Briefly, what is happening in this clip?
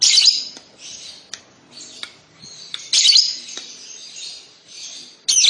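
Female lovebird calling.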